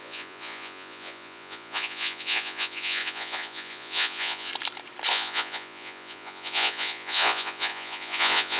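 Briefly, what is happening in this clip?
Foil wrapper of a Topps Opening Day baseball card pack being torn open and crinkled by hand.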